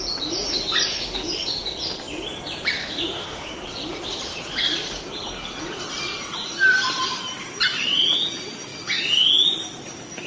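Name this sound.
birds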